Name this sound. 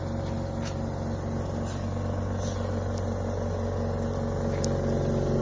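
oxygen concentrator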